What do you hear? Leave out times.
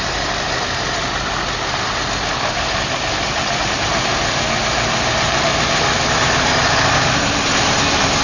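Diesel engines of heavy Mercedes-Benz tipper trucks (a 3538 and a 4148) running as the trucks drive past at low speed.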